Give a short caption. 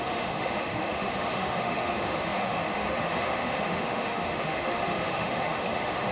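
Steady mechanical hum and hiss of a running machine.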